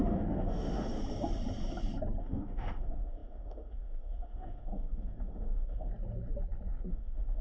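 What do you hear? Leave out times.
A scuba diver breathing through a regulator underwater.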